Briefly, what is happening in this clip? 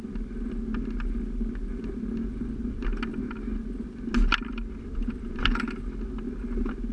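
Scooter motor humming steadily as it rolls slowly through a doorway, with scattered clicks, knocks and rattles from the door and its hardware.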